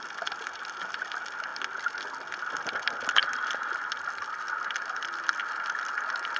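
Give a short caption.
Underwater reef ambience heard through a waterproof camera housing: a muffled, steady hiss with a continuous crackle of many small clicks, and a few sharper clicks now and then.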